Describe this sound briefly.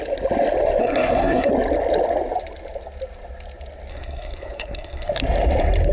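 Muffled water noise heard from below the surface while snorkeling.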